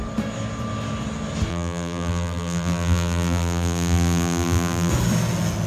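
Airliner passing low overhead on final approach to land, its engine noise swelling to a peak about four and a half seconds in, with a high whine that drops slightly in pitch as it goes by.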